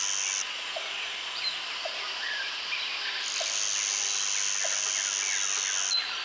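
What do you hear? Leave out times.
Forest ambience of many birds chirping.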